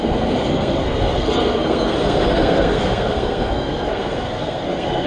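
Sea surf washing over rocks, with wind buffeting the microphone: a steady noisy wash that swells a little about halfway through.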